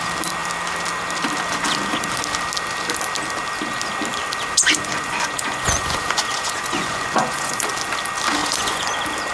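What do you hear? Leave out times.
European greenfinches cracking black sunflower seeds at a tray feeder: an irregular scatter of small, sharp clicks and cracks as husks are split, with a few brief high chirps. A faint steady high hum runs underneath.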